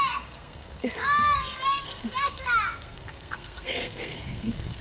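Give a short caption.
Children squealing in short high-pitched cries, two or three at a time, several times over, above a steady hiss of water spray from a lawn sprinkler.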